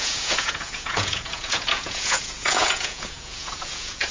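Several light clicks and knocks, spaced unevenly, over a faint steady hiss.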